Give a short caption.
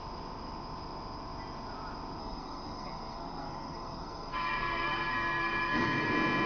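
Stockholm metro train standing at an underground platform with doors open: a steady electrical and ventilation hum.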